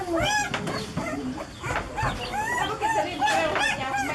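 Several puppies whimpering and yelping, many short rising-and-falling cries overlapping one another without a break.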